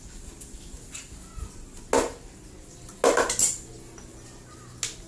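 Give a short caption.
A few sharp clinks and knocks, like tools or metal parts being handled during work on a motorcycle.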